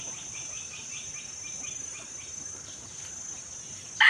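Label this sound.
junglefowl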